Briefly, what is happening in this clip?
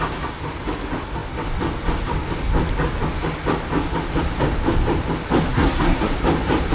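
A 1948 0-4-0 saddle-tank steam locomotive working past with its train.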